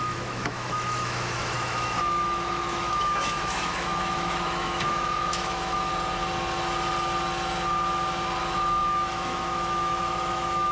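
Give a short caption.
Garbage truck's diesel engine running with changes in its pitch.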